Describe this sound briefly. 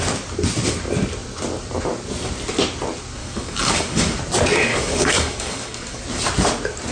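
Cardboard box and packing material rustling and clicking as a parcel is unpacked by hand.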